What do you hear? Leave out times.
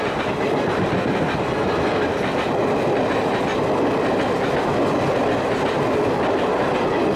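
Express train coaches passing at speed close by: a steady loud rush of wheel and rail noise, with clattering of the wheels over the rail joints.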